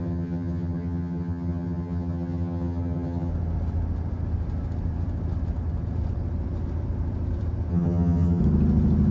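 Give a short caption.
The diesel engine of a 1998 Peterbilt 379, heard from inside the cab while driving, makes a steady low drone.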